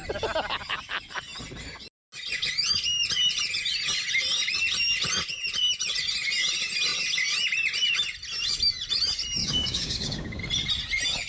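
A flock of whistling ducks calling, many high whistles overlapping in a dense, continuous chorus. A sharp bang comes near the end.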